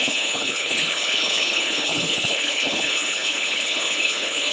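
Electric hand mixer running steadily, its twin beaters whisking egg whites in a glass bowl, with a few faint clinks of the beaters against the bowl.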